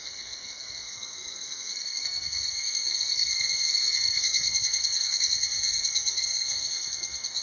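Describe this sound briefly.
A steady, high-pitched insect chorus singing without a break.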